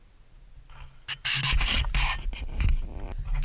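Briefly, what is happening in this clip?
Scraping and rubbing of a handheld camera being handled and turned around.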